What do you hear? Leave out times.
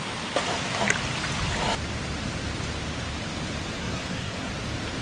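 A steady hiss of background noise.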